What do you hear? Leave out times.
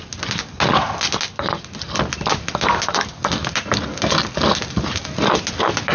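A pestle grinding a chilli paste in a terracotta cobek mortar, with irregular scrapes and sharp taps against the clay.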